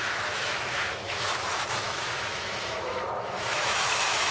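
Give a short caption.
Giant slalom skis carving turns on the race snow: a run of hissing, scraping swishes, one to each turn.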